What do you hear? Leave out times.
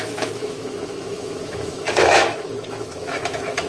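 Rajma curry boiling under a glass lid on a gas burner.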